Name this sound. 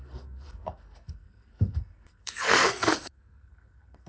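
masking tape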